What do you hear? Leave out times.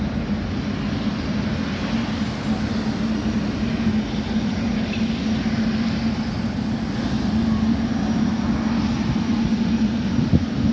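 Steady low rumble of road traffic and distant airliner jet engines at an airport, with a constant low hum.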